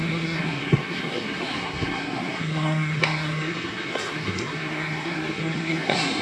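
A steady low electrical hum, with a few soft taps and clicks, the loudest two near the start.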